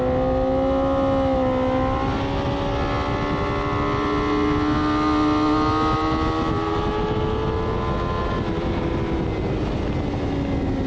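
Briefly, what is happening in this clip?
BMW S1000RR inline-four engine at speed from onboard, its pitch climbing slowly under throttle.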